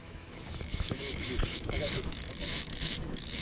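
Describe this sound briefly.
Fishing reel ratcheting and buzzing in spurts with short pauses, while a hooked fish is fought.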